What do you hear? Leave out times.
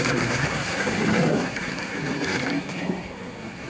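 Vehicle pushing heavy snow with a front-hitch snow plow.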